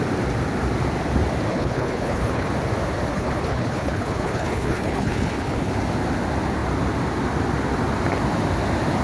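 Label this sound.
waterfall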